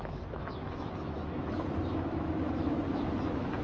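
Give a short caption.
A vehicle on the move: steady road and engine noise with scattered light clicks and knocks, growing gradually louder.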